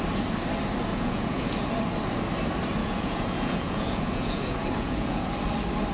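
Steady, loud engine rumble filling a ferry's enclosed steel car deck.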